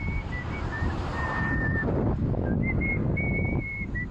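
A person whistling a tune in a run of held notes that step up and down, over a steady rush of wind noise on the microphone while riding.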